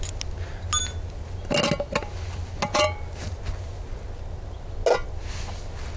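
Camp cooking gear being handled: four sharp metallic clinks and knocks spread over several seconds, one of them ringing briefly.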